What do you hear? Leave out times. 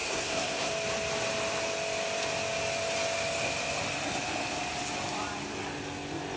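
High-pressure washer running, its pump motor giving a steady hum under the hiss of the water jet spraying the steel truck chassis frame.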